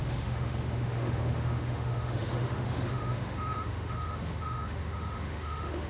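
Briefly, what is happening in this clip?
Sawmill band-saw machine running with a steady low hum as planks are fed through.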